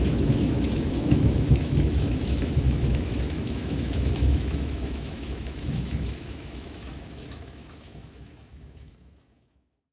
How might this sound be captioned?
Sound effects > Natural elements and explosions
THUN-Samsung Galaxy Smartphone, CU Loud Boom, Rolls, Slight Crash, Heavy Rain Nicholas Judy TDC
A loud thunder boom and rolls with slight crash and heavy rain.